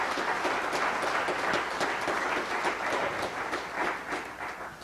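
Congregation applauding: a steady round of many hands clapping, fading out near the end.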